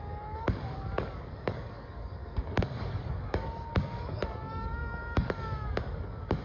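Aerial firework shells bursting, about a dozen sharp bangs in quick, irregular succession.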